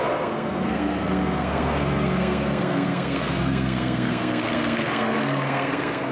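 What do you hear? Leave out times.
Aircraft engines passing overhead, loud and continuous.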